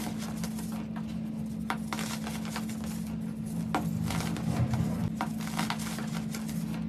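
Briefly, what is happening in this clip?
Hands crushing and crumbling blocks of pressed baking soda: soft crunching with many small, irregular crunches as the chunks break and the powder pours through the fingers. A steady low hum runs underneath.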